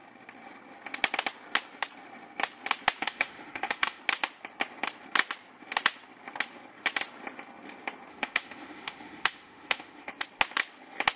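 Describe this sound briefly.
Ground fountain firework spraying sparks: a steady hiss with rapid, irregular crackling pops throughout.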